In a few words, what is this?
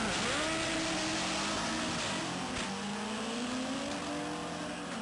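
race car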